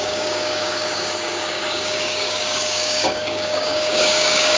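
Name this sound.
vacuum cleaner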